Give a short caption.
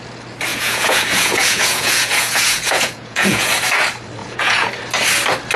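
Hand scrubbing of a concrete foundation wall, rough scraping strokes in irregular runs with short pauses, cleaning the surface along a crack to prepare it for injection repair.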